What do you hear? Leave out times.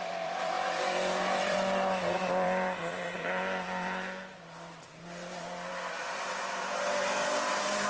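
Race car engines revving hard up a hill-climb course, the pitch rising and stepping at gear changes.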